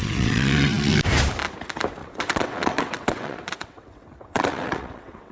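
Firecrackers going off: a string of sharp bangs at uneven intervals, some in quick succession. Before them, an engine-like drone stops about one and a half seconds in.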